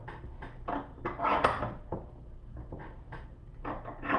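Steel bench vise being tightened to press a needle-bearing trunnion into an LS1 rocker arm between two thick washers: a run of light metallic clicks and clinks, about two or three a second, with two longer, louder stretches of metal noise, about one and a half seconds in and near the end.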